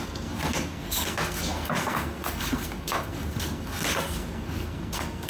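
Scattered light clicks and knocks, the loudest near the end: a metal handcuff and the white plastic chair it is locked to, rattling and bumping as the cuffed person moves.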